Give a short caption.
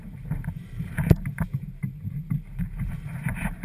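Wind on the microphone and choppy water slapping against the hull of a small fishing boat, with scattered knocks and bumps.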